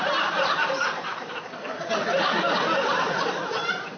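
Audience laughing after a joke, a crowd of overlapping laughs that dies down toward the end.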